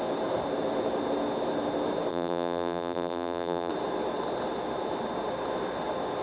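Steady road and tyre noise of a moving car, with a faint thin whine held high above it and faint, evenly spaced high ticks a little over twice a second.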